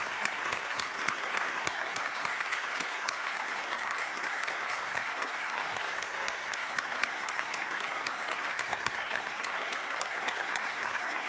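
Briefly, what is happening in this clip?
A large audience applauding.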